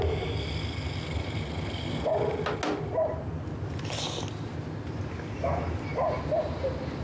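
Soft wordless vocal sounds, brief murmurs and whimper-like noises from a person. There is a sharp click about two and a half seconds in and a short breathy hiss about a second later.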